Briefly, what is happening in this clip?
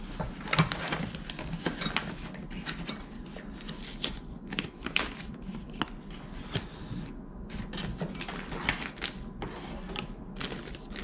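Unboxing handling noise: a small cardboard box being opened and clear plastic packaging sleeves rustling as parts are lifted out, with many short, irregular taps and scrapes.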